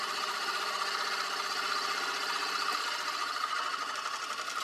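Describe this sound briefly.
Homemade cymbal lathe running with a steady whir and hiss while the spinning crash cymbal is polished by hand.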